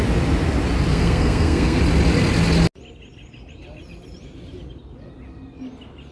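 Road traffic running steadily along a highway, a dense rumble of passing cars. It cuts off abruptly about two and a half seconds in, leaving quieter open-air ambience with small birds chirping.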